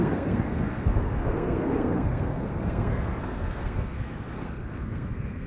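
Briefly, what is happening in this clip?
Pacific Ocean surf breaking and washing up the sand, with heavy wind buffeting on the microphone.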